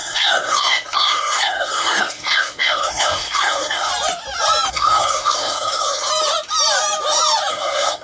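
A litter of beagle puppies whining and yelping together, many high cries overlapping, loudest in the first second or so.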